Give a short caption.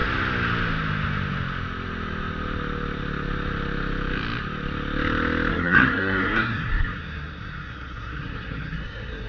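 2014 KTM 250 EXC-F dirt bike's single-cylinder four-stroke engine revving up and down under changing throttle while riding a rough track, with a steady rush of wind and rattling from the bike over the bumps.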